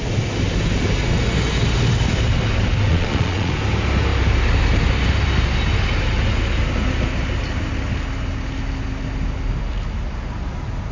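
Siemens Desiro Classic diesel multiple unit (class MQ) passing close by, its diesel engine and wheels on the rails making a steady rumble that is loudest about halfway through and then eases off as the train draws away.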